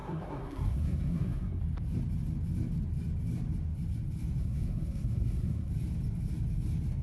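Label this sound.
car engine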